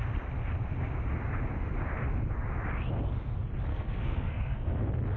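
Heavy wind buffeting a camera microphone while kitesurfing: a constant deep rumble with a rushing hiss that swells and fades every second or so.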